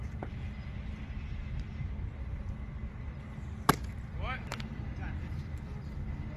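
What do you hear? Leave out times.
Baseballs popping into a catcher's mitt.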